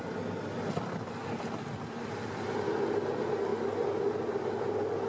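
Small propeller plane's engines droning steadily in the cabin during the landing, growing louder about two and a half seconds in. A single knock sounds about half a second in.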